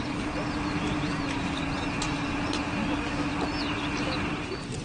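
A steady mechanical hum, sinking slightly in pitch, that stops near the end. Over it a bird gives a high chirping call again and again, and there are two sharp clicks.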